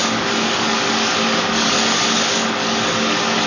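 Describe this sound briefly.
Wide-format inkjet printer printing a poster.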